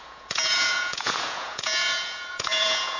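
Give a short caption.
Suppressed CZ Scorpion Micro firing subsonic 9mm in four fast strings of shots, each bullet striking steel plate targets that ring with a bell-like clang. The steel strikes are louder than the suppressed gun itself.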